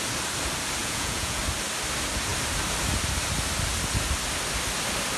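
Tall waterfall crashing onto rocks and a shallow pool: a steady, loud rush of falling water, with the low end swelling a little about halfway through.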